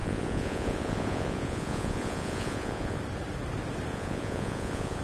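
Ocean surf washing over a rocky shore ledge, with wind buffeting the microphone.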